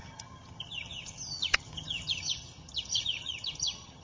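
Small bird chirping a series of quick, falling notes, several a second, over a steady low rumble, with one sharp click about one and a half seconds in.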